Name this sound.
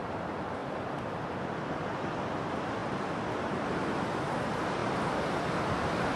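wind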